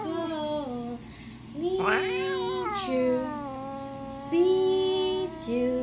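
Orange tabby cat meowing in long, drawn-out meows: one swoops up about two seconds in and slides down, and another held meow starts suddenly louder about four and a half seconds in.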